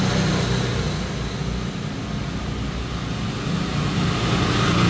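Steady low background rumble, growing a little louder near the end.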